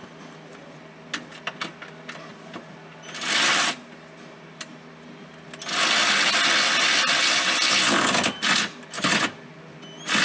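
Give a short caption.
Work with a tool under a car's dashboard, fastening a 10 mm nut: a few loud rasping bursts.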